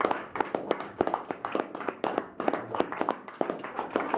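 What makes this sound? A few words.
tapping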